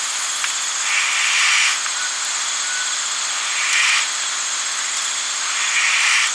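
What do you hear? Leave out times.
Night outdoor ambience: a steady high chorus of insects.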